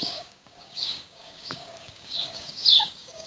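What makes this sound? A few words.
chirps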